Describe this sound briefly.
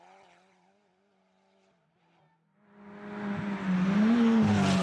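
Rally cars being driven hard through a bend one after another, their engines revving high through the gears and dropping in pitch as they lift off and brake. After a short lull.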